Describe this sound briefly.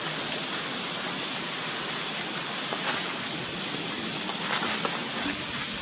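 Steady, high-pitched insect drone that holds unbroken throughout, with a few faint soft sounds beneath it.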